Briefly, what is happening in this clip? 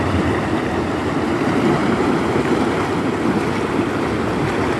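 Steady rush of a fast-flowing, shallow river running over riffles.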